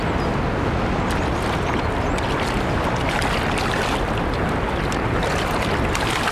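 Steady wind on the microphone over choppy sea water slapping at a kayak, with scattered sharp ticks and splashes as a hooked sea bass thrashes at the surface beside the boat.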